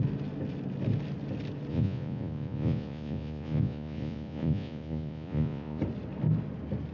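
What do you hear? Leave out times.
Heavy rain beating on a car, heard from inside, with a steady low hum.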